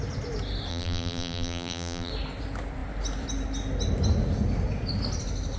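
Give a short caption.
Birds chirping in short repeated series, over a steady low city hum with scattered faint clicks.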